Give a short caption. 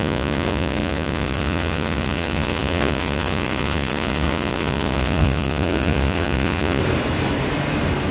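Road traffic on a busy city street: cars and buses running and passing, with engine hum and tyre noise.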